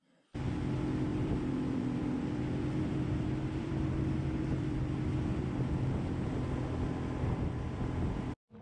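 Boat motor running steadily at speed, a constant engine hum with a rush of noise over it. It starts suddenly about half a second in and cuts off abruptly near the end.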